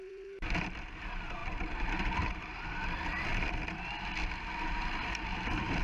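Brushless 1/10 scale 4x4 RC short course truck heard from on board: a steady hum while it sits still, then about half a second in it launches with a sudden loud rush of tyre and road noise, the motor's whine rising as it speeds across tarmac. Near the end come sharp knocks.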